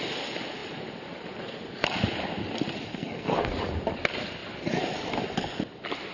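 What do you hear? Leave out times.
Ice hockey play at close range: a steady scrape and hiss of skates on the ice.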